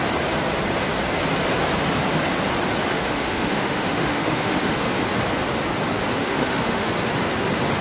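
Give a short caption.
Flash-flood water rushing down a street in a steady, loud, unbroken rush.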